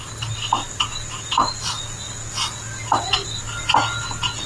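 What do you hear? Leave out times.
Dry breadcrumbs being pressed and rolled onto a potato ball by hand in a ceramic plate: faint, irregular light ticks and crumb rustles.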